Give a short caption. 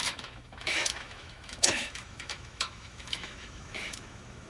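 Close handling sounds.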